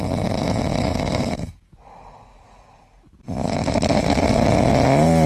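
A cat snoring: two long, rasping breaths of about two seconds each, with a quieter pause between them. The second breath ends in a short groan that rises and falls in pitch.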